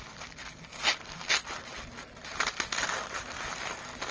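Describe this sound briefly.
Tissue paper crinkling and rustling as it is unwrapped from a tightly bundled item.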